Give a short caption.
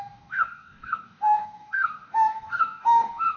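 Gibbons singing: a fast run of whooping hoots that rise and fall in pitch, several voices overlapping.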